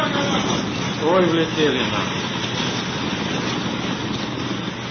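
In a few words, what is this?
voice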